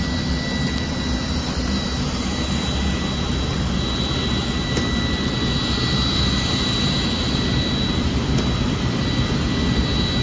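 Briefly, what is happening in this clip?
Tikom L9000 robot vacuum running on carpet: a steady suction-fan whine with a high tone over an even rushing noise from the fan and brushes.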